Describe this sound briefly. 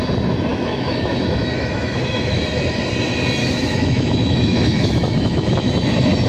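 Cars of a passing BNSF freight train rolling by: steady noise of steel wheels running on the rails.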